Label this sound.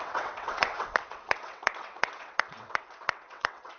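applause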